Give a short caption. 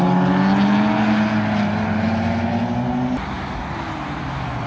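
Several car engines lapping a race circuit, their pitch rising and falling over and over as the cars accelerate and shift gear.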